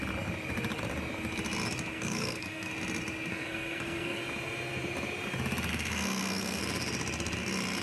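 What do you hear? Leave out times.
Electric hand mixer running steadily, its twin beaters whipping eggs, sugar and emulsifier into a thick cake batter.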